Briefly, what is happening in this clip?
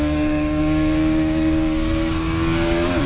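Bajaj Pulsar NS200's single-cylinder engine running under load on the move, over wind rush.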